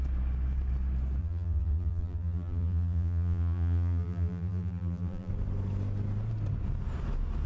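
1984 Mazda 626's FE four-cylinder engine and exhaust running under way, heard from inside the cabin: a steady low drone with road noise, shifting slightly in pitch past the middle.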